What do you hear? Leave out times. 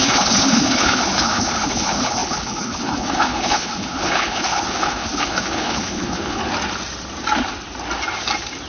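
Crushed-stone ballast pouring out of a hand-pushed miniature-railway hopper car onto the track.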